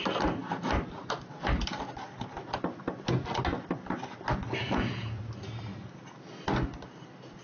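Metal clip-on concealed cabinet hinge being worked onto its mounting plate by hand: a run of irregular clicks, knocks and rattles of metal on metal and against the cabinet. A single sharp click about six and a half seconds in stands out, with little sound after it.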